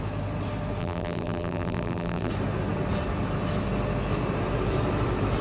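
Nilgiri Mountain Railway X-class steam locomotive approaching slowly along the platform, its running noise growing steadily louder, with a steady whine over the rumble.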